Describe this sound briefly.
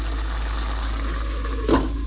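Curry frying in hot oil in a nonstick pan: sharp clinks of a metal spoon against a glass jar and the pan.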